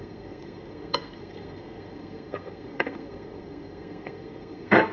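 Kitchen utensils clinking against dishes: a sharp click about half a second in, a couple of lighter clicks around three seconds, and a louder, duller knock near the end.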